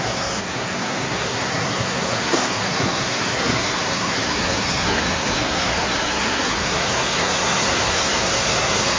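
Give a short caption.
Styhead Gill, a boulder-strewn mountain stream, rushing over rocks and small cascades as a steady wash of water noise.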